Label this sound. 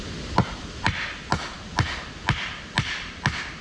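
hand tool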